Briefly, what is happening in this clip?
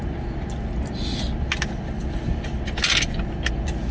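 Eating at a meal.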